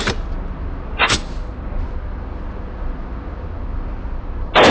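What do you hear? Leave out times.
AR pistol gunfire in an indoor range.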